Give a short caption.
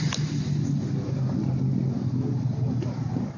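Surf washing on the beach with wind buffeting the microphone, in slow swells.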